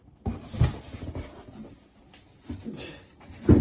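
Cardboard boxes being handled: a few scattered knocks and rustles, ending in a louder low thump as the boxed mirror is set down or bumped against the carton.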